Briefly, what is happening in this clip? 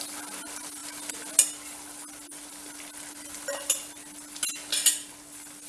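A metal spoon clinks a few sharp times against a steel kadai as powder is tipped into simmering curry.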